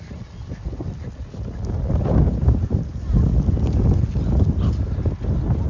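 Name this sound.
wind noise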